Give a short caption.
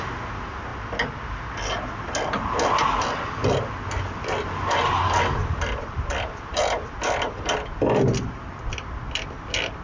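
Metal clicking and clinking of a spanner working a bolt on a van's bonnet hinge.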